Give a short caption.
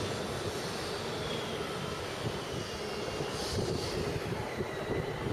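A train running on rails, a steady rumble with faint high wheel-squeal tones that slide slowly in pitch.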